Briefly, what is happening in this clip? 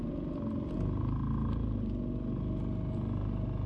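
Small boat's outboard motor running under way.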